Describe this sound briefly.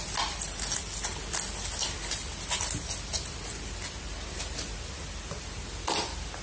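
Slime being kneaded, squeezed and pressed by hand, giving off scattered sticky clicks and pops. The clicks come in clusters.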